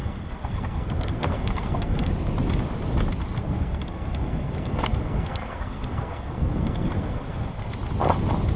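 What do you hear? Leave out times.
Mountain bike descending a dirt forest trail, heard from a camera on the bike or rider: a steady rush of wind on the microphone and tyres rolling over dirt and leaves, with scattered sharp clicks and rattles from the bike over bumps.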